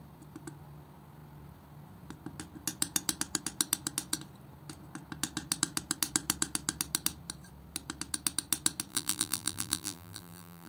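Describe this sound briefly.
Metal palette knife mixing and spreading thick acrylic paint on a hard surface.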